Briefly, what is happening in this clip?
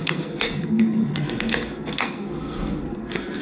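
Sharp plastic clicks and rattles from a detachable plug head being worked onto and off a power adapter brick.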